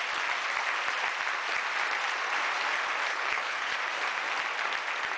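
Large audience applauding, many hands clapping at once. It breaks out suddenly and begins to die down near the end.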